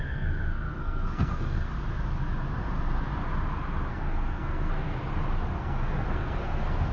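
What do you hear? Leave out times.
An emergency-vehicle siren wailing.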